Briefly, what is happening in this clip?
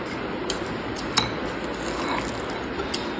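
A metal spoon scraping and clicking lightly against a ceramic bowl of baked beans and scrambled eggs, over steady background noise.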